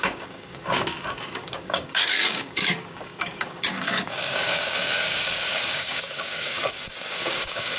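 Handheld crank can opener cutting around a steel can lid, giving irregular clicks and short grinding rasps. About halfway through a steady hiss with light crackling takes over from the lit butane camp stove and the heating pot.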